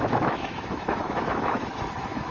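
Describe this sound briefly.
Riding noise from a small road vehicle: a steady motor hum with road and wind noise.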